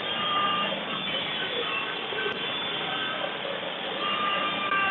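Kubota compact tractor's diesel engine and front-mounted snowblower running steadily, heard from inside the closed cab, with short high-pitched squeals over the drone.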